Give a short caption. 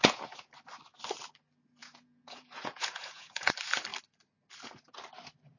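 Football trading cards and their packaging being handled close to the microphone: repeated, irregular bursts of rustling, sliding and crinkling.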